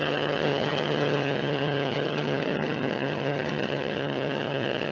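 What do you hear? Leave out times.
G scale model diesel locomotive and freight cars running on garden railway track: a steady mechanical rolling noise of wheels and motor.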